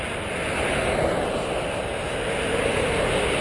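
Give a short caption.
Wind rushing over the microphone of a camera on a moving bicycle, with road traffic underneath.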